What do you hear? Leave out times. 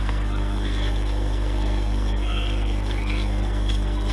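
Steady low electrical hum under faint high chirps.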